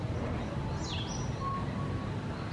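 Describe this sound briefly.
Saddleback tamarin calls.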